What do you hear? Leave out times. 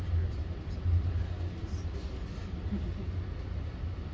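Inside an NJ Transit Multilevel passenger coach running at speed: a steady deep rumble of wheels on rail, with short surges of louder rattling noise coming and going through the first two-thirds.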